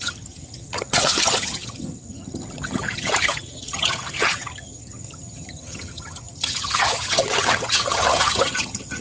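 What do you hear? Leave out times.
Shallow muddy water splashing and sloshing in irregular bursts as a large fish is grabbed by hand and thrashes, with quieter gaps between.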